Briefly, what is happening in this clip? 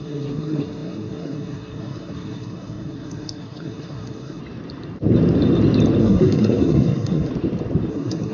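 Water gurgling and sloshing around a kayak hull as it moves.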